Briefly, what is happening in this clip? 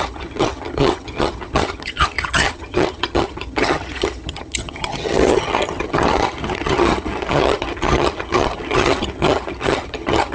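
Close-miked chewing of a mouthful of Oreo O's cereal in milk: a dense, continuous run of crisp crunches as the chocolate cereal rings are bitten and chewed.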